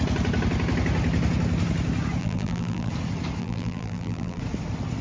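An engine running steadily, getting slightly quieter in the second half.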